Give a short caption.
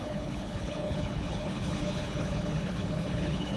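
Heavy-lift ship's machinery running.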